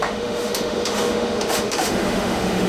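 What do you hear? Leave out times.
Kitchen appliance hum that holds steady.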